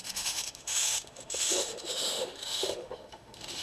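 Via ferrata lanyard carabiners scraping along the steel safety cable in irregular bursts as the climber walks across a plank-and-cable footbridge, with rustling of gear.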